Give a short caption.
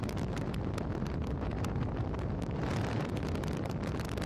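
Strong wind blowing across the microphone.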